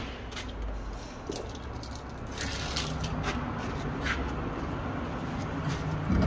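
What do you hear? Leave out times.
Scattered metallic clinks and knocks from work on a truck's rear wheel hub.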